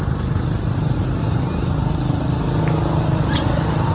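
Steady low rumble of a running motor-vehicle engine, with a few faint high chirps over it.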